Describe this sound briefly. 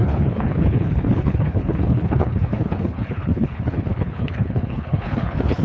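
Wind buffeting the microphone of a moving vehicle, with a continuous low rumble of road and travel noise that gusts unevenly.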